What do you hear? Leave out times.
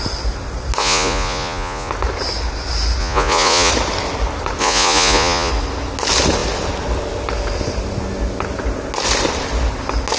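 Fireworks going off: a dozen or so sharp bangs at irregular intervals, each trailing off briefly.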